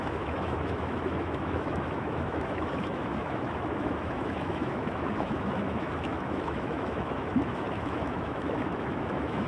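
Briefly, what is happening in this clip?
A fast river flowing: a steady, unbroken rush of water.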